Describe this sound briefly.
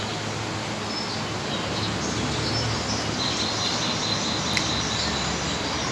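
Steady outdoor background noise with a faint low hum and a few faint, high chirps.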